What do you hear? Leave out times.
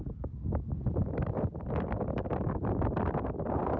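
Strong, gusty wind buffeting the microphone.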